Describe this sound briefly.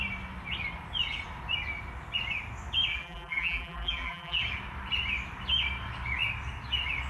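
Small birds chirping in quick clusters of short, high notes throughout, over a steady low rumble.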